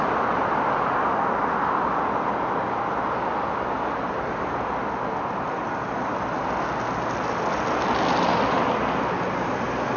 Ленинский пр-т., Москва, Россия - Near Leninsky Prospekt
Near Leninsky Prospekt. I recorded what was happening around me. Mostly you can hear the sound of passing cars. The evening of January 27, 2020. The sound was recorded on a voice recorder.
Москва, Центральный федеральный округ, Россия, 27 January